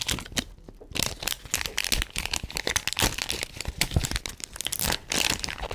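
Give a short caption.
Small plastic wrapper packets being torn open and crinkled by hand, in irregular bursts of rustling with short pauses between them.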